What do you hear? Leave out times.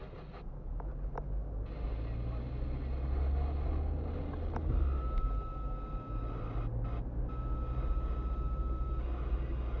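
Engine and road noise inside a slowly moving car: a steady low rumble that swells several times.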